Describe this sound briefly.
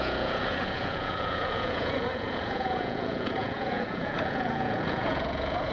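Yamaha Factor 150's single-cylinder engine running as the motorcycle is ridden slowly, its pitch rising and falling with the throttle, under a steady rush of road and wind noise.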